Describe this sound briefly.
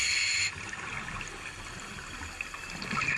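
A scuba diver breathing underwater through a regulator.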